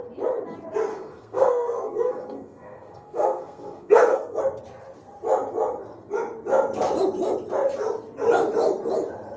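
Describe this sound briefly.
Dogs barking in a shelter kennel, in repeated volleys of short barks with brief lulls between them.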